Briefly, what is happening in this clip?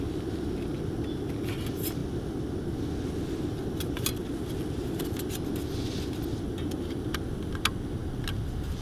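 Thin stainless-steel plates of a folding Tetra Drip coffee dripper clicking and clinking against each other while being handled.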